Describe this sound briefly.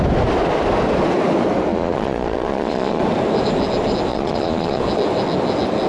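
The Arkansas River rushing over rocks close by: a steady noise of fast, broken water.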